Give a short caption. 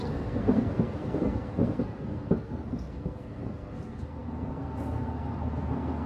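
KiHa E130 series diesel railcar running at speed, heard from inside, its wheels knocking irregularly over rail joints under a steady running noise.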